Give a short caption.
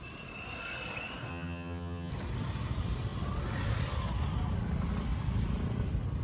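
Motorcycles and a scooter riding past on a dirt track.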